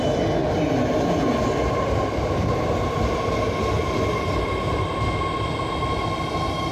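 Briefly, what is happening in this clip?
BART train running along the station platform: a steady rumble of wheels on rail.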